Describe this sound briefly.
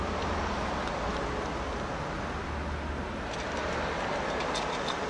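A cat crunching dry kibble from a stainless steel feeding tray.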